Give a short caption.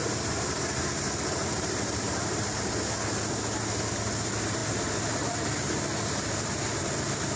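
Steady drone of a boat's engine under way, with a constant low hum beneath a loud, even rush of wind and water.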